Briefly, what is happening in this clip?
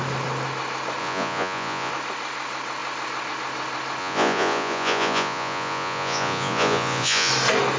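CCC integrated rear-loader garbage truck running its hydraulic packer cycle, with the engine held at raised revs and metal clanks from the packer blade.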